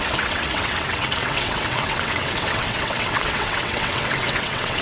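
Chicken curry sauce simmering in a pot: a steady, dense bubbling with fine crackles.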